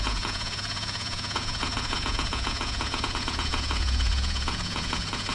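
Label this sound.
dental scanner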